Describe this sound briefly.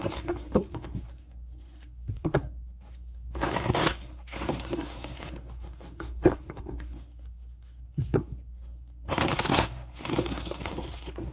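Deck of tarot cards shuffled by hand: several bursts of papery card noise with short pauses between.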